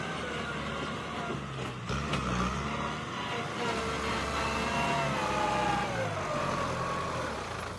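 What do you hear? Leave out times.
Kubota M8540 tractor's four-cylinder diesel engine running under load as it pushes soil with a front blade, its pitch rising and falling repeatedly as the throttle and load change.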